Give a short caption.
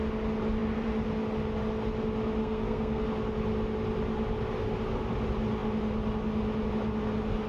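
Seibu 2000-series electric train running on the line, with a steady rumble of wheels on rail under a motor and gear whine that rises slowly in pitch as the train gathers speed.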